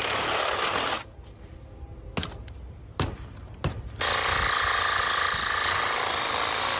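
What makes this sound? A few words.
reciprocating saw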